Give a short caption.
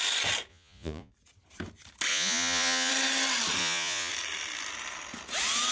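Bosch 14.4 V cordless power tools run in short bursts on freshly fitted lithium-ion packs.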